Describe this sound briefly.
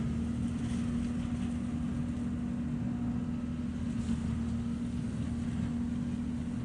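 ODB LCT650 leaf vacuum running steadily, its engine and fan giving a constant hum, while dry leaves are sucked up the intake hose with scattered crackles.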